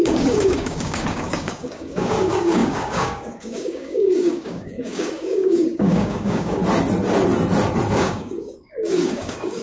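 Andijan pigeons cooing in repeated phrases, one every second or two, several birds overlapping.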